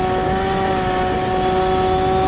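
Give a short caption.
Onboard sound of a HobbyKing Bix3's electric pusher motor and propeller in flight: a steady whine over wind rush, its pitch shifting slightly with throttle.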